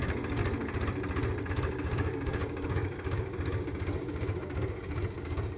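Powertrac 439 Plus tractor's three-cylinder diesel engine running under load in first gear of the high range, pulling a two-row potato planter through the soil, with a fast, even pulsing.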